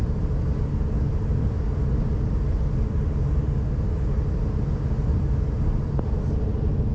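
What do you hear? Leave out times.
Inside a moving S-Bahn electric train's passenger coach: a steady low rumble of the wheels on the rails, with a constant hum over it.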